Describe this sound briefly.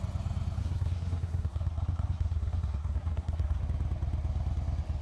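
2008 Harley-Davidson Road King Classic's Twin Cam 96 V-twin idling steadily, a deep, even low-pitched engine pulse with no revving.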